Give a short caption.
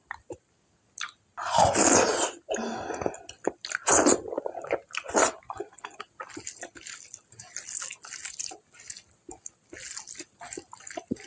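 Close-up chewing and mouth sounds of someone eating spicy mutton curry and dhido by hand. Several louder short bursts come through.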